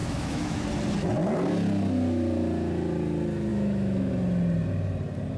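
Lifted Ram pickup's engine revved through its tall vertical exhaust stacks as it pulls away. A rising rev comes about a second in, followed by a loud, deep exhaust note held for about three seconds that sinks slightly in pitch before easing off.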